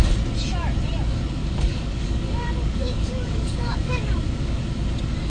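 Steady low rumble of a car driving, heard from inside the cabin, with faint voices over it.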